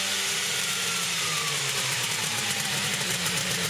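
The engine of a homemade helicopter running just after starting. Its pitch rises briefly, sinks over the next couple of seconds and settles to a steady idle.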